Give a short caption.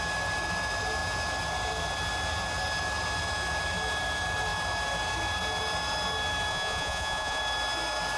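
Small battery-powered portable air pump running steadily as it inflates an inflatable kayak, a constant motor whine.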